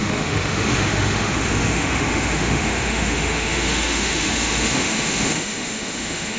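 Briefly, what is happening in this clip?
Sonalika DI-740 diesel tractor running steadily at working speed, driving a Samrat thresher whose drum and belt drive whir as it threshes green mustard.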